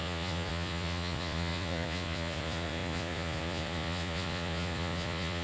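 Heavy Scania truck's diesel engine running steadily and loudly, with a dense, even noise over it.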